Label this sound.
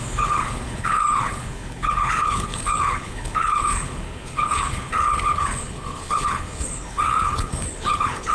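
kitten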